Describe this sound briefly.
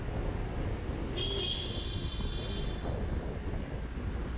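Aprilia SXR 50 scooter riding through city traffic: steady engine, road and wind noise.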